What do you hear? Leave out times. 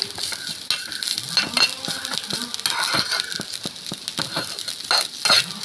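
Grated coconut being dry-roasted in a nonstick pan and stirred steadily with a spatula.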